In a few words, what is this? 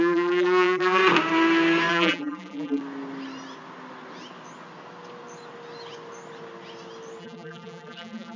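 engine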